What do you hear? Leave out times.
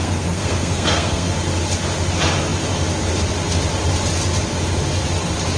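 CNC lathe running and machining a steel hydraulic jack sleeve under flood coolant: a steady low machine hum with an even hiss of coolant spray.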